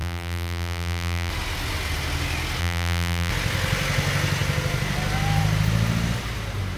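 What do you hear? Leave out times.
Street traffic noise with a vehicle engine running.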